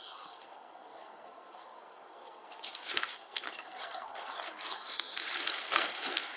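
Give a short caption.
Rustling of a plastic bag and a bundle of bare-root strawberry plants being handled.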